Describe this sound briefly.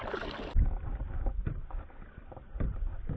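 Kayak paddling: a double-bladed paddle dipping and pulling through the water.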